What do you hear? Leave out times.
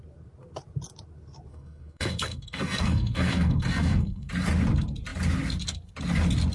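A few faint clicks from handling a medicine box.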